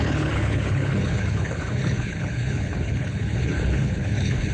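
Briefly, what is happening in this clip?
Massey Ferguson 1020 compact tractor's three-cylinder diesel engine running as the tractor drives past.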